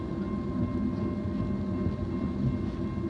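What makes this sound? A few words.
train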